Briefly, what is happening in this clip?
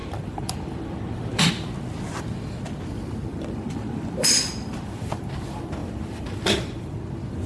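Golf clubs striking balls.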